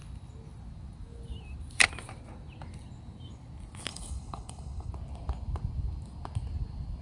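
Low rumble of phone-microphone handling and wind while walking on grass, with two sharp clicks about one and a half and three and a half seconds in and more light ticks toward the end. Faint short bird chirps sound now and then.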